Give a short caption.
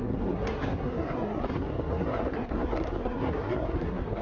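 New York City L subway train running at speed through a tunnel: a loud, steady rumble of steel wheels on rail, with a few sharp clicks from the track.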